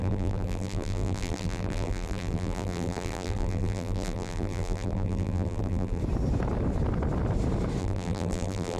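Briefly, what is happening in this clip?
Moving Indian express passenger train heard from a coach window: a steady rumble with wheels clattering over rail joints and points.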